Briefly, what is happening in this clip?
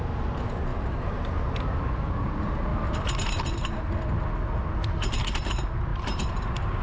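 Wind rushing over the microphone of a camera mounted on a moving bicycle.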